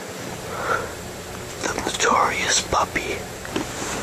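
A person whispering a few words, about two seconds in.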